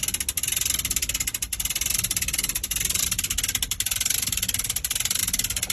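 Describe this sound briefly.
Lever chain come-along being worked.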